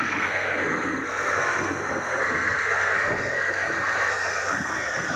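Wind buffeting the microphone, a steady rushing noise with a fluttering low rumble.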